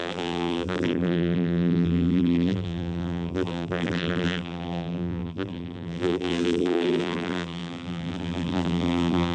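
A Honda CRF motocross bike's single-cylinder four-stroke engine being ridden hard, revving up and dropping off again and again as the throttle opens and closes, with one longer held high run about one and a half to two and a half seconds in.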